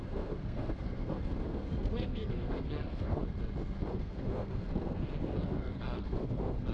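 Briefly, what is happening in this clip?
Yamaha R1 sport bike's inline-four engine running at highway speed under heavy wind noise on the camera microphone.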